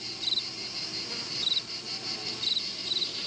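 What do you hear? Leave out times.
Insect chorus of crickets, a steady high buzz.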